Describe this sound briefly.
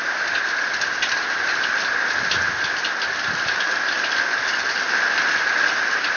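Heavy tropical-storm rain falling in gusty wind: a steady, dense hiss of rain with scattered sharp ticks of drops striking surfaces.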